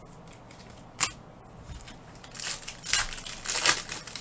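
Foil wrapper of a Prizm basketball jumbo card pack crinkling and tearing as it is opened by hand, after a single sharp click a little under a second in.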